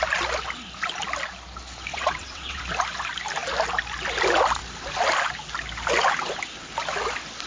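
Small waves lapping against the lake shore, in irregular splashes every half second to a second.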